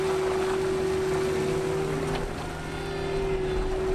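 ATAC-V Patrol's diesel engine running under load with a steady whine as the vehicle drives out of swampy mud.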